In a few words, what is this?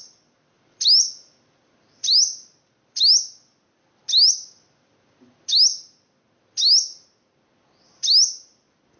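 sunbird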